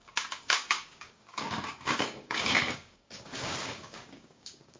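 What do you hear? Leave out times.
Hard plastic toy pieces clicking and clattering as they are set down and rummaged through in a bin of action figures, with a few sharp clicks first.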